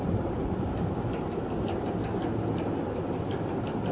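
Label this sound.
pen writing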